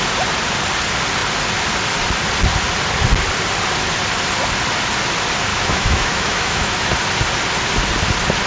E Randoplh, Chicago, IL, USA - Plaza Level
Using a zoom recoding device, the sound of the sunken plaza water fountain
9 June, 11:51